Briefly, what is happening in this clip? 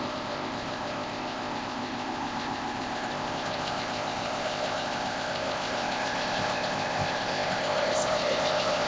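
Valtra tractor's diesel engine running as the tractor drives off and comes back, growing steadily louder as it approaches.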